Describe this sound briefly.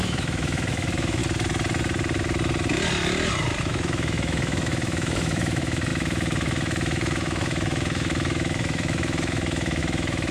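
Trail motorcycle engine running steadily at a fairly even speed.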